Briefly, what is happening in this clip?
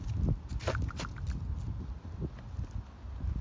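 Footsteps of walking shoes on a dirt path scattered with dry leaves and twigs, a steady run of short scuffs and crackles.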